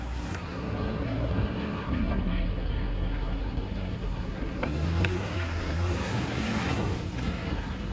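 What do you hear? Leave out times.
Chevrolet 2500HD pickup's diesel engine running under load, its tyres churning through slush and snow. A faint high turbo whistle rises and falls a few times.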